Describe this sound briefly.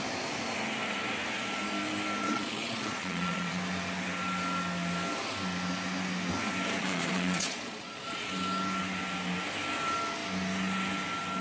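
Cordless stick vacuum cleaner running on a shaggy rug.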